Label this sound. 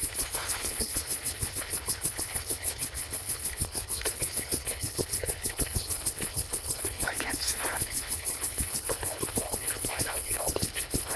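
insects, deer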